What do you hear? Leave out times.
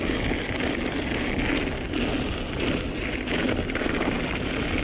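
Mountain bike being ridden along a trail: steady wind rush on the microphone mixed with the tyres rolling over the rough ground.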